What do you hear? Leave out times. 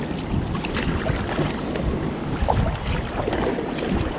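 Kayak on a river: water splashing and rushing around the hull and paddles, with wind buffeting the microphone.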